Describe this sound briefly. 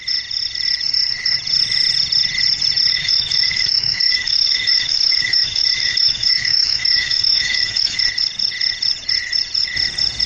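Night insect chorus.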